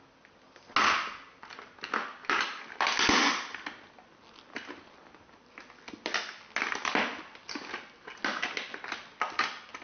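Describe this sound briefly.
Heavy lace-up boots stomping on and grinding a toy model Corvette against a board.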